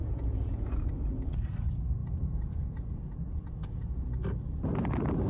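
Car cabin road noise: a steady low rumble of the car driving. About four and a half seconds in, loud wind noise buffets the microphone and drowns it out.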